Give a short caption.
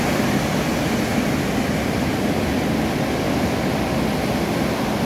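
Ocean surf: a steady rush of waves breaking on a stony beach.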